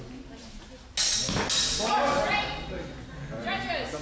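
Two sharp sword strikes about half a second apart in a sports hall, followed by shouting voices as the exchange is called.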